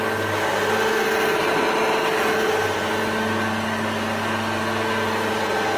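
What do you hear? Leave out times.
Hoover Junior U1104 upright vacuum cleaner running, a steady motor hum with a high whine over it.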